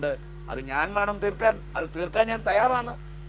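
A man talking in Malayalam over a steady, low electrical hum.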